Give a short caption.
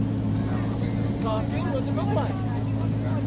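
Mud-bog truck engine running at a steady speed under crowd chatter.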